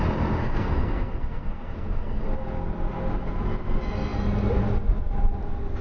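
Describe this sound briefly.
Street trams running on street track, BN-built articulated cars, with a steady hum and whine. Passers-by chatter over the city traffic.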